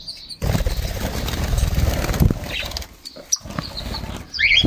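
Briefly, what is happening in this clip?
Budgerigars chirping in short, scattered calls.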